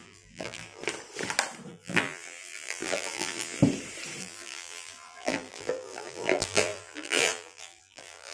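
A person eating a bowl of noodle soup at close range: chewing and mouth noises with scattered small clicks and knocks, one sharper knock about three and a half seconds in.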